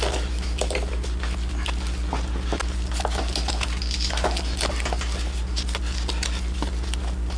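Crinkling and light clicking from handling a plastic-wrapped stack of glued wood laminations pressed by a gloved hand onto a clamped bending form, with one sharper tap about two and a half seconds in, over a steady low hum.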